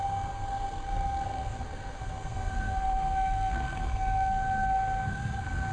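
Outdoor civil-defense siren sounding a tornado warning: one steady, unwavering tone that swells slightly and eases back, with a low rumble beneath it.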